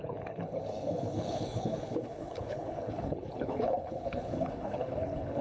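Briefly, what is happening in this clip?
Underwater sound of a scuba dive heard through a camera housing: a steady muffled water rumble.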